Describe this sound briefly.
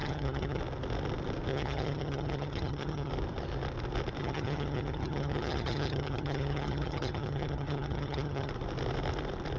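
Steady wind rush and low rumble on a bicycle-mounted camera's microphone while riding at about 20 mph.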